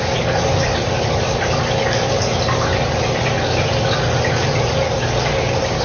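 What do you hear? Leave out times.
Aquarium water trickling and dripping, with many small scattered ticks of drops over a steady low hum and a faint constant tone.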